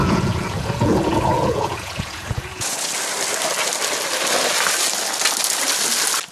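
Muffled underwater rumble and gurgle of a shallow stream. About two and a half seconds in it cuts abruptly to the bright, even hiss of the stream running over stones.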